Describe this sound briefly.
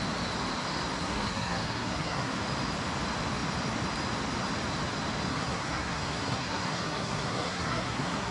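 Steady rush of a river flowing over a rocky bed.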